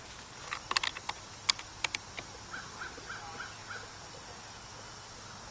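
A few light metallic clicks and knocks as the Cassidy dovetail saddle's clamp is tightened down on the C14 telescope's dovetail bar, followed by a bird calling five quick, evenly spaced notes.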